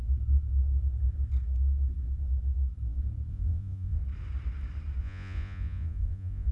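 Steady low rumble of a car driving slowly, heard from a mount on its hood. About four and a half seconds in, a hiss rises for under two seconds and then stops.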